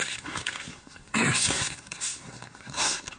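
Camera being handled: a run of clicks, knocks and rustling in short bursts, the loudest about one and a half seconds in.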